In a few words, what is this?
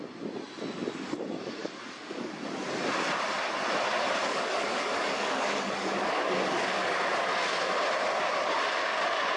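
jet airliner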